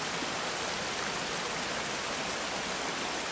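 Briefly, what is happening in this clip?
Small forest-stream rapids rushing and splashing over rocks in a steady rush of water.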